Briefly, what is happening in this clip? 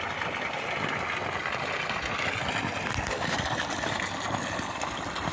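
Steady rush of running water.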